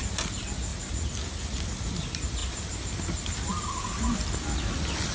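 A sharp knock right at the start, followed by two lighter ones, as a hand pushes the sticks of firewood in under a steel wok. Then quiet, with a faint, high, pulsing insect trill all through.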